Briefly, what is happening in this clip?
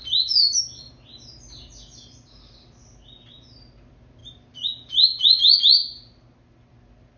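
Caged double-collared seedeater (coleiro) singing.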